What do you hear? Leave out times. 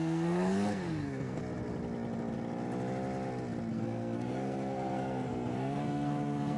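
Arctic Cat ZR snowmobile's two-stroke engine revving up.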